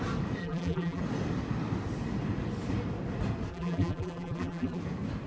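A vintage New York City subway train of mixed-livery museum cars rolling past along a station platform. It makes a loud, steady rumble of wheels on rails, broken by repeated clicks as the wheels pass over rail joints.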